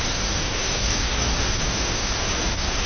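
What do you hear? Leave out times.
Outdoor morning ambience: a few short, high, falling bird chirps over a steady high-pitched whine and a low rumble of wind on the microphone.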